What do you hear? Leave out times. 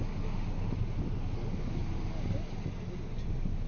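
Wind buffeting the microphone as a steady low rumble, with passing road traffic.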